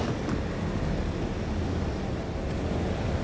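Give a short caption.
A KiHa 47 diesel railcar running away over curved yard tracks, its engine and wheels heard under a loud, steady rushing noise.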